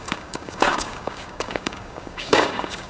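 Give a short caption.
Tennis balls being struck with rackets and bouncing on an indoor hard court.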